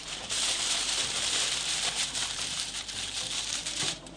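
Aluminium foil crinkling and rustling as it is pressed down and crimped around the rim of a glass baking dish to seal it, with a short lull about four seconds in.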